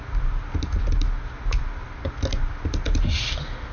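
Computer keyboard typing: a run of irregularly spaced key clicks as digits of a phone number are keyed in.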